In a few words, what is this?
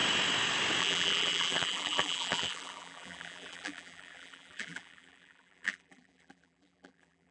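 power tool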